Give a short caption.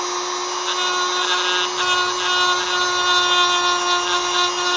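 Handheld corded rotary tool (Dremel-type) running at high speed with a steady whine, its bit grinding a small steel knife blade.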